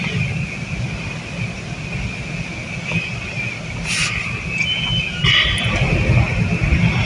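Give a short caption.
Wind gusting in a snowstorm, buffeting the microphone with a low rumble.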